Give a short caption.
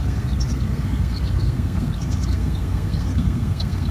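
Rain falling and dripping, a dense patter of many small drops.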